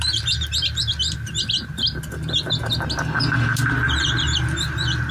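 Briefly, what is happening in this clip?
Newly hatched Aseel chicks peeping: many short, high chirps in quick succession, over a steady low hum.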